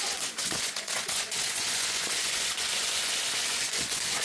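Consumer ground fireworks spraying sparks with a dense, rapid crackle and hiss. The pops come thickest in the first second and a half, then merge into a steady fizzing crackle.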